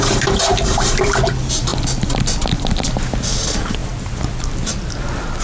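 A paintbrush being handled: light clicks and taps with soft wet squishing, then a brief hiss a little past the middle.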